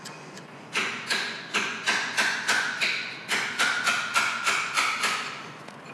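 Hammer tapping a brass drift punch against the end of a Monarch lathe's compound slide, driving a part out. About fourteen strikes at roughly three a second, starting about a second in, each with a short metallic ring.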